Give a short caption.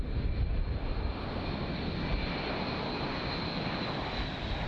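Airbus A400M Atlas's four turboprop engines and eight-bladed propellers running loud as the transport flies low past, with a deep rumble under a high whine that slides down in pitch.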